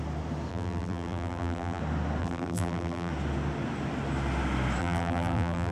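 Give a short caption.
Road traffic.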